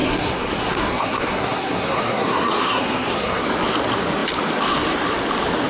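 Shallow, rocky mountain trout stream flowing: a steady rush of running water, with a few short clicks.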